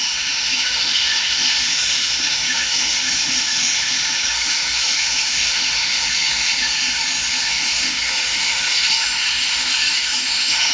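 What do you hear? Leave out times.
Carlisle CC glassworking torch's oxygen-fuel flame hissing steadily as borosilicate glass is heated in it, with a fast, even low flutter underneath.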